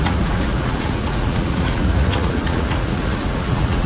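Roccat Kone Aimo Remastered mouse scroll wheel being rolled, its notches giving light, irregular ticks over a faint steady hiss. The wheel's stock encoder is faulty, which makes the scrolling stutter and jump backwards.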